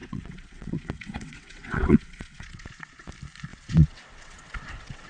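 Underwater sound on a diver's camera at a rocky reef: steady crackling and clicking, with two dull low thumps about one and a half and three and a half seconds in.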